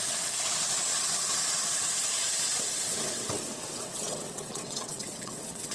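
Water pouring in a steady stream onto dry sugar in a metal kadai, splashing and filling the pan as water is added to make sugar syrup. The pour is loudest for about the first three seconds, then quietens to lighter splashing with a few small ticks.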